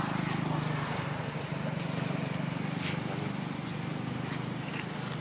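Steady low drone of a running engine, easing slightly in level over the last seconds, with a few faint clicks.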